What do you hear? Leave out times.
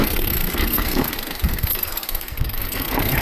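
Orbea Rise electric mountain bike rolling down a rocky singletrack: tyres crunching over loose stones, with frequent irregular knocks and rattles from the bike as it bumps over rocks.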